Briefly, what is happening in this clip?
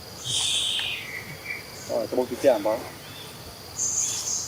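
Outdoor ambience: a faint steady high insect drone.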